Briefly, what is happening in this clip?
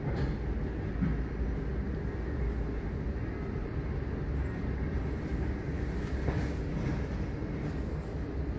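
Moderus Alfa HF07DC tram running along the track: a steady low rumble of wheels on rail and traction drive, with a few short knocks.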